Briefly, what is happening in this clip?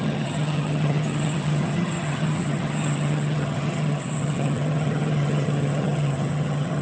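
A Scania R500 truck's V8 diesel engine running hard at high revs under heavy load as the truck drags a pulling sled.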